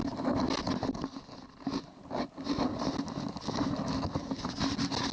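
Handling noise: irregular rustling, scraping and clicks of hands and the camera moving about under a boat's bow deck.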